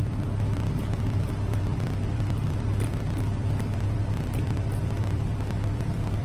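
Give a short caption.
Rolled ice cream machine's refrigeration unit, under its cold plate, running with a steady low hum.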